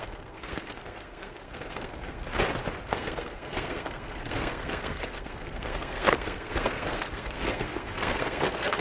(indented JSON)
{
  "title": "Športni park, Nova Gorica, Slovenija - Ena vrečka vetra in smeti za ob tenisu",
  "date": "2017-06-07 13:03:00",
  "description": "A trash bag having fun with the wind.",
  "latitude": "45.96",
  "longitude": "13.64",
  "altitude": "90",
  "timezone": "Europe/Ljubljana"
}